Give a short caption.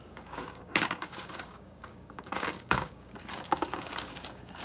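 Metal lock picks, tension wrenches and padlocks clinking and clattering against each other on a wooden bench as they are rummaged through: a string of sharp, irregular metallic clinks.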